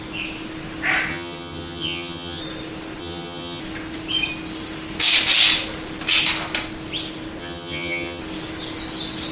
weltvogelpark walsrode, paradieshalle - paradieshalle, september 2010